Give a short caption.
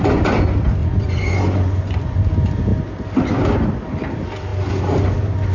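Hydraulic breaker on a Liebherr 954 excavator hammering in bursts of rapid blows. A long burst comes first.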